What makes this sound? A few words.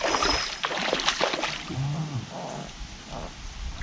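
water splash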